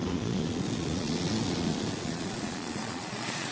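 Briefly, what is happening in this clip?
Ocean surf.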